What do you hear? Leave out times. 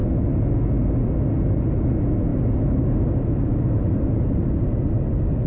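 Airbus A321 cabin noise at a front window seat: a loud, steady rumble of the jet engines and rolling gear as the airliner moves along the ground after landing.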